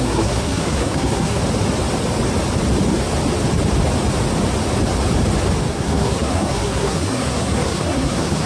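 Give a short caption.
Stream water rushing over rock ledges in small cascades and rapids, a steady, unbroken rush.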